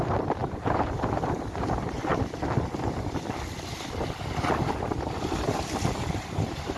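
Rough sea waves crashing and splashing against a concrete seawall, with strong wind buffeting the microphone. Several surges of splashing, the biggest near the end as a wave bursts over the quay edge.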